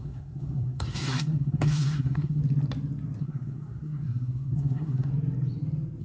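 Metal ladle stirring and scraping through thick, saucy chilli paneer in a kadhai, with a few sharper scrapes of metal on the pan about a second in, over a steady low hum.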